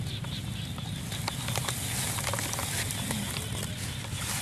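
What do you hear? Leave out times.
White woven plastic sack rustling and crinkling in scattered short crackles as it is handled and pulled over a wire fan-guard trap, over a steady high outdoor hiss.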